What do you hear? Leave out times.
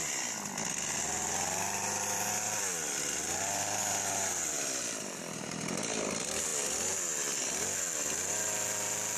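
Two-stroke chainsaw cutting into a giant pumpkin. It revs up in a few short bursts.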